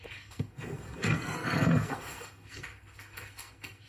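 Dishes being handled: a light click, then a sharp knock about a second in, followed by a short scraping rustle, and quiet handling noise after.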